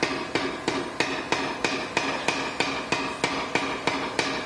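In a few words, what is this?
power hammer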